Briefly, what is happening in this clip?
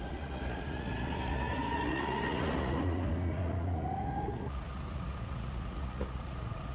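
Motor vehicles running in a busy market street, with a heavy low engine rumble.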